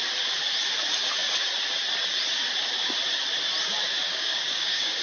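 Steady insect chorus in foliage, an even hissing drone, with faint short rising chirps repeating about once a second.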